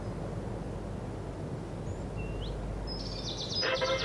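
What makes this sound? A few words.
radio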